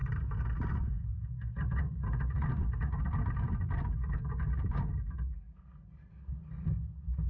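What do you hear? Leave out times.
Quarter midget race cars' single-cylinder Briggs & Stratton Animal engines running as the cars are push-started in staging, a steady low engine rumble.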